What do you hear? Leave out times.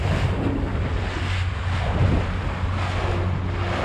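Boat running at speed over open ocean: a steady low engine drone under rushing water and heavy wind buffeting on the microphone.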